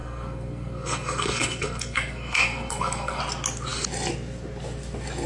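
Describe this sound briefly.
Close-up chewing and biting of tteokbokki rice cakes and kimbap, with many small mouth smacks and chopstick clicks.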